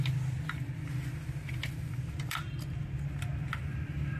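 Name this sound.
screwdriver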